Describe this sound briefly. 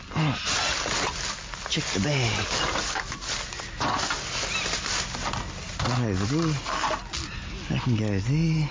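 Plastic bags and a cardboard box of rubbish rustling and crinkling as they are rummaged through and lifted inside a bin, in uneven bursts.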